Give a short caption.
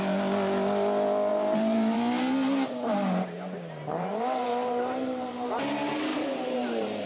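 Fiat Seicento hillclimb race car's engine revving hard, its pitch climbing through each gear and dropping sharply at every shift or lift for a corner, over and over across several passes.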